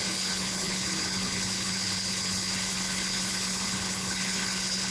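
Hot air rework gun blowing steadily onto a scanner circuit board to desolder a small surface-mount part: an even rush of air with a low hum underneath.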